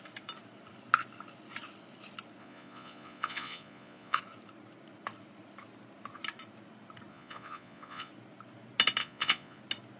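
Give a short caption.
Wooden spoon stirring boiled eggs through thick chilli sambal in a nonstick saucepan.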